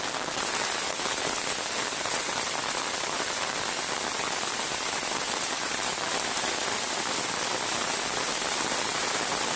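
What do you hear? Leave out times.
Heavy rain falling steadily: an even, unbroken hiss of raindrops.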